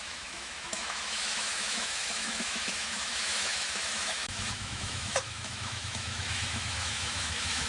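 Potato chunks frying in a mustard-oil masala in a metal kadai: a steady sizzle that gets louder about a second in, with a metal spatula scraping and tapping against the pan as they are stirred. A low hum joins about four and a half seconds in.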